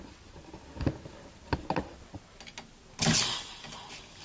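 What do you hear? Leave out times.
A few light clicks.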